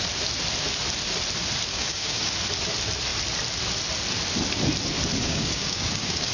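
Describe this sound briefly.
Rain falling steadily, a dense even hiss.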